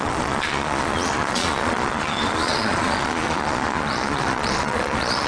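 A small bird chirping: a string of short, high notes, sparse at first and coming faster near the end, over a steady low background hum.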